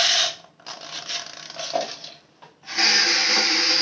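Small battery motor of a toy speedboat running with a rasping buzz, its propeller churning and spraying water. It stops about half a second in and starts again about three seconds in.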